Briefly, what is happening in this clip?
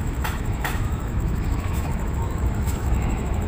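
Passenger train rolling slowly away into the station.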